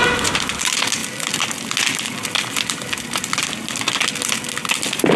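Shed fire crackling, with many sharp irregular cracks and pops from the burning material, and a heavier knock near the end.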